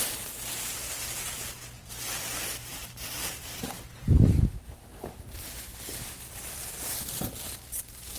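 Clear plastic wrap crinkling and rustling as it is pulled down off a large flat-screen TV, with one dull thump about halfway through.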